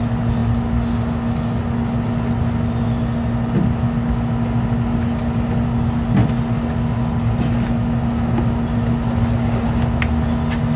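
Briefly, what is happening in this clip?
Crickets chirping in the background: a steady, evenly repeating pulse of high notes.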